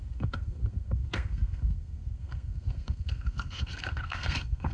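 Hands handling a white plastic disc case and a printed card, giving scattered clicks, taps and rustles over a steady low rumble of handling noise.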